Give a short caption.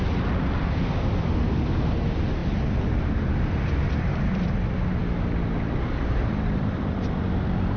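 Dirt bike engine running at road speed under heavy wind rush on a helmet-mounted microphone.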